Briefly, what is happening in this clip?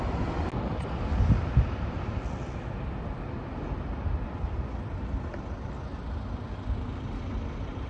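City street traffic noise: a steady low rumble of vehicles.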